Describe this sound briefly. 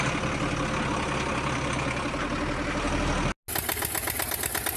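Engine sound of a truck running steadily, with a few short loud bursts.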